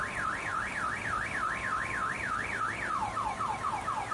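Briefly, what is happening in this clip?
Car alarm sounding.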